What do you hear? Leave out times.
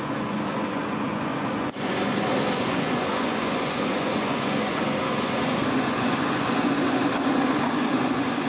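A steady motor drone, like a small engine running continuously. Its level and tone shift abruptly several times.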